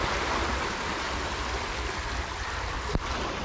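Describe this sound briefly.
Sea surf washing on a beach, a steady rush with wind on the microphone.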